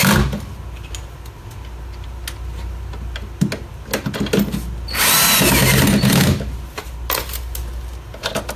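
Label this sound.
drill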